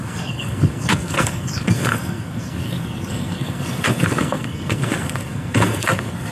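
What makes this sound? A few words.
digging spade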